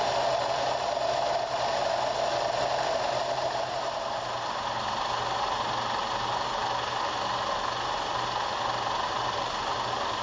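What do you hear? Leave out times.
Steady hiss of compressed air from a Kool Mist nozzle blowing chips clear while a DoAll vertical mill's end mill cuts a keyway in a 1018 cold-rolled steel shaft, over the mill's motor hum.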